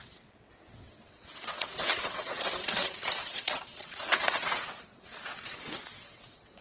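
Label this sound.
dry leaves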